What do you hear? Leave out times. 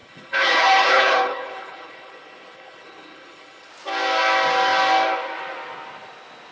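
Diesel freight locomotive's air horn sounding two long chord blasts.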